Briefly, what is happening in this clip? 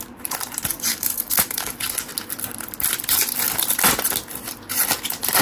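Trading card packaging crinkling and tearing as cards are handled and unwrapped.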